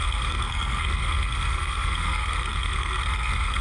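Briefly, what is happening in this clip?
Van Diemen Formula Renault race car's four-cylinder engine idling steadily, loud and unchanging while the car sits stationary.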